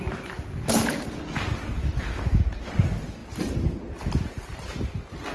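Footsteps crunching on the gravel and ballast floor of a brick railway tunnel, at an uneven walking pace, with a louder crunch about half a second in.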